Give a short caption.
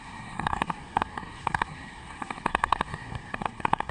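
Scooter engine running at a steady cruise, picked up by a GoPro on the bike.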